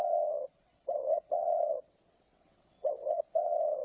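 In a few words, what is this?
spotted dove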